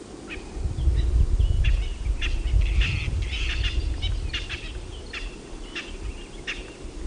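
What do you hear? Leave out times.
Birds calling.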